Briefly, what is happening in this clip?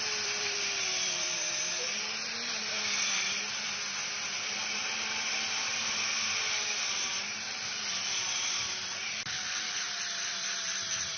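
Electric angle grinder with an abrasive disc grinding rust off steel, its motor whine dipping and rising as the disc is pressed into the metal, over a hiss from the disc on the surface.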